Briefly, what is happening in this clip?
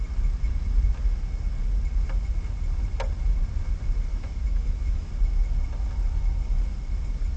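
Steady low rumble picked up by an outdoor nest-camera microphone, with a constant faint high-pitched whine and a few faint clicks.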